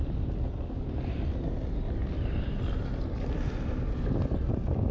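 Strong wind buffeting the microphone: a steady, gusting low rumble.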